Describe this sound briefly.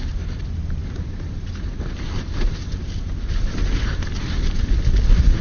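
Wind buffeting the microphone of an action camera on a mountain bike riding down a muddy dirt trail, with tyre rumble and short rattles and knocks from the bike over the rough ground.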